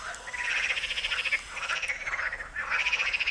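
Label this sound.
frog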